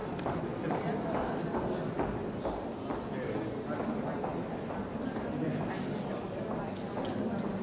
Südviertel, Essen, Deutschland - essen, museum folkwang, foyer
Im Foyer des Museum Folkwang. Der Klang der Stimmen von Museumsbesuchern an der Informationstheke, Schritte, das Verschliessen von Schliesfächern, das Öffnen und Schliessen der Infothekentür, der Hall in der hohen reflektiven Architektur.
Inside the foyer of the museum folkwang.
Projekt - Stadtklang//: Hörorte - topographic field recordings and social ambiences